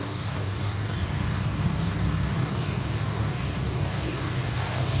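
Dump truck's diesel engine running steadily as the truck reverses slowly, growing a little louder as it nears.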